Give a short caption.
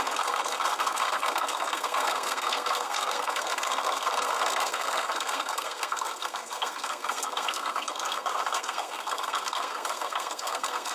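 Water running out of a drainpipe and splashing onto wet pavement: a steady, dense patter of small splashes.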